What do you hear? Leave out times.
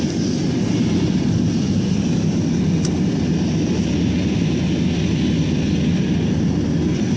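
Steady low rumble of a jet airliner's engines and airflow, heard from inside the passenger cabin, with a few faint ticks.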